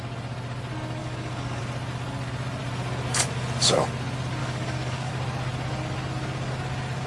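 Steady low rumble of a car's engine and road noise heard inside the moving car's cabin.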